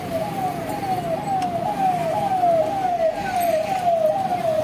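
Emergency-vehicle siren sounding a fast repeating yelp: a falling sweep about two and a half times a second, louder in the middle, over street traffic noise.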